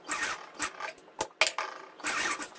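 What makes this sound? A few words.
sewing machine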